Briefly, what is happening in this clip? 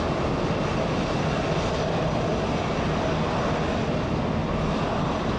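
Airbus A380-800's four Rolls-Royce Trent 970 jet engines running at taxi power.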